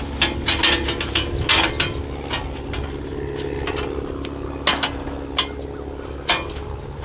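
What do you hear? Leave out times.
Metal hand truck rattling and clanking as it is wheeled over dirt and its nose plate is pushed under a steel-wire chicken run frame, with scattered sharp metal knocks and clicks.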